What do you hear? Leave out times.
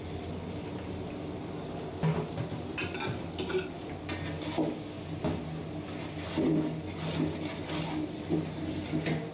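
Chopped boti (goat tripe) sizzling as it goes into hot oil and onions in a steel pot, over a steady low hum.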